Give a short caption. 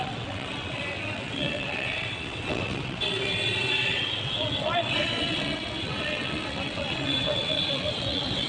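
Several people talking over steady road traffic noise, with cars running close by.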